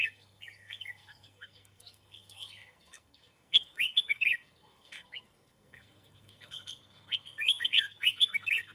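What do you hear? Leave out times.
Caged red-whiskered bulbul singing in about four bursts of quick warbled phrases with short pauses between. There are a few sharp clicks.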